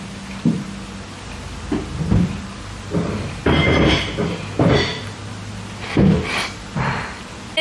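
A few short, soft knocks and rustles of gloved hands working a small nose stud into a fresh nostril piercing, over a faint steady low hum.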